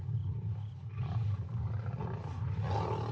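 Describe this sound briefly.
Lions growling continuously and snarling as they squabble over a kill in a feeding frenzy.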